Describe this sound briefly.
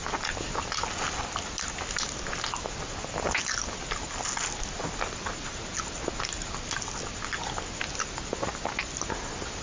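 A person eating.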